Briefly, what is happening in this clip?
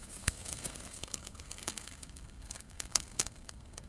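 Dry pine-needle litter and twigs crackling and rustling as they are disturbed.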